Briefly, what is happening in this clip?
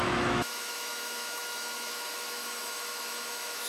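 A Shopsmith Mark V 520 running as a disc sander alongside a dust collector, steady motor and blower noise with a round wooden blank being turned by hand against the sanding disc to true its edge.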